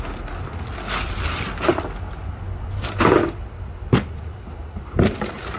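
Lightweight ABS plastic door panels being handled: four short knocks and clacks, the loudest about five seconds in, one in the middle a brief scraping rustle, over a low steady hum.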